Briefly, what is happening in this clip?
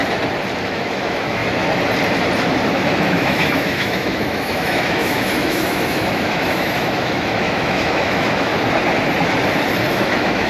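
Freight train of autorack cars rolling past close by: steel wheels running on the rails in a steady, continuous noise that swells and eases slightly.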